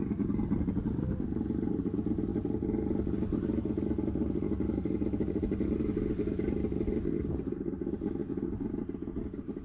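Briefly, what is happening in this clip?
Small motorboat's engine running.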